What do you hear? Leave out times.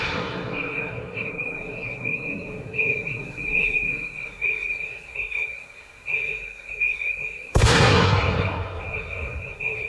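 5-inch canister shells fired from a reloadable mortar tube.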